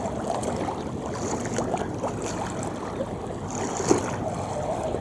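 Steady rush of water and wind on a rowing course, with a few brief splashy hisses as the oar blades of a racing coxed four strike and leave the water.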